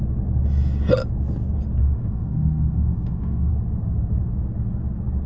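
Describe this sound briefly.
A person smoking a pre-roll in a parked car's cabin, over a steady low hum.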